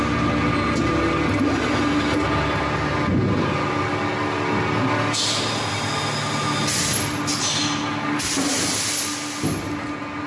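Packaging machine running with a steady mechanical hum, a thump about three seconds in, and several short bursts of compressed-air hiss in the second half from its pneumatic cylinders.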